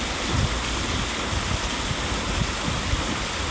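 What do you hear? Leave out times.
Water cascading down a stepped reservoir spillway: a steady rushing hiss. Irregular low thumps from wind buffeting the microphone run through it.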